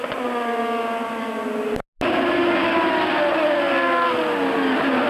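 IndyCar race cars passing at speed one after another. The 2.2-litre twin-turbocharged V6 engines are at high revs, and each engine's pitch falls as the car goes by. The sound cuts out completely for a moment about one and a half seconds in.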